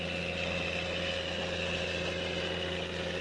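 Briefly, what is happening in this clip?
Challenger MT765B rubber-tracked tractor's diesel engine running steadily under load, pulling a seven-furrow reversible plough, with a steady high whine over the engine note.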